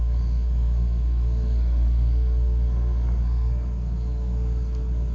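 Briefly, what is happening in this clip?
Yanmar mini excavator's diesel engine running steadily, its note shifting several times as the hydraulics lift and set a large rock with the bucket.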